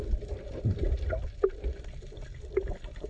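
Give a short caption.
Underwater sound from a camera below the surface: a muffled wash of water with many small clicks and crackles and a low rumble.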